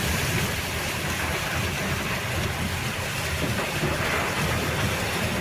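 Steady low rumble of a vehicle moving through a flooded road in heavy rain, with a rushing hiss of rain and water, heard from inside the vehicle.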